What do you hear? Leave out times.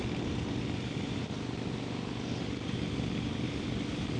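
Harley-Davidson Sportster XL1200N's air-cooled V-twin running at steady cruising speed, with wind rushing over the microphone. The engine note holds steady, with no gear changes.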